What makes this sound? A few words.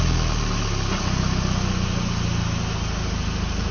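car engine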